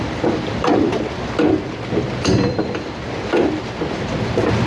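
About six sharp metallic clicks and knocks, roughly one a second, one with a brief ring about halfway through, from a hand tool at work cutting through the Mini's rear metal brake pipe.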